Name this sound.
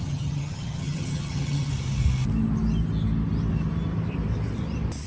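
rumble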